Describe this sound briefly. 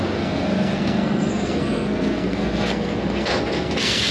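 City bus heard from inside the cabin while driving: a steady low engine drone with road rumble.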